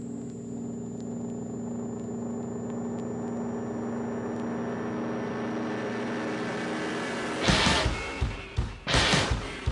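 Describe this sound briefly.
Industrial-rock album drone: a chord of steady, buzzing low tones that starts suddenly and holds.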